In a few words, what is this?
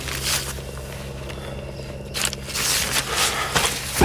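music sting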